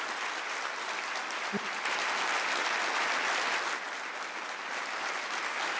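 A large seated audience applauding. The clapping grows louder about two seconds in and eases off again about two seconds later.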